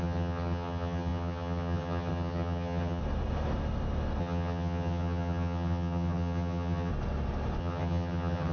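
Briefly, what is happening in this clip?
Cessna 182's engine and propeller droning steadily in the cabin on the landing approach.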